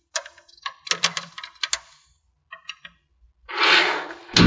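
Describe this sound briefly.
Small magnetic balls clicking as they snap together: a scattering of sharp ticks.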